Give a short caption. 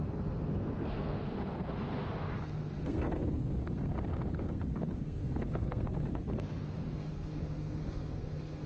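Sea-Doo GTX personal watercraft running at speed: a steady engine drone under rushing water and wind buffeting the microphone, the rush swelling and easing a few times.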